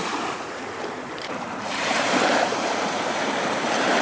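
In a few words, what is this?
ocean waves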